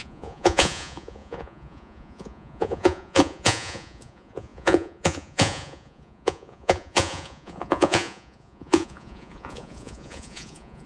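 Ripe tomatoes being diced in a push-down plastic vegetable chopper: the lid is pressed down again and again, forcing the tomato through the dicing grid with about a dozen sharp clacks spread over eight or nine seconds.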